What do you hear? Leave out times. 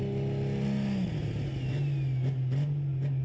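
A Prostock pulling tractor's diesel engine at full power dragging the weight sled.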